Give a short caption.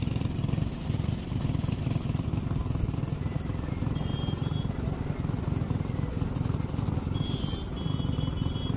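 Tank-mounted piston air compressor running steadily, a low rumble with a fast pulse.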